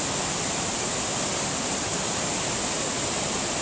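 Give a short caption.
Iguazu Falls: the steady, loud rush of falling water from a large waterfall.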